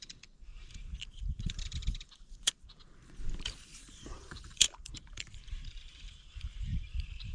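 Spinning reel being cranked during a retrieve, its gears ticking rapidly, with scattered clicks and two sharper, louder ones about two seconds apart. A low rumble of wind on the microphone runs underneath.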